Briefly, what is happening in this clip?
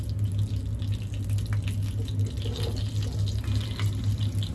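Cumin seeds sizzling in hot oil in a wok.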